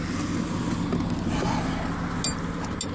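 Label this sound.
wrench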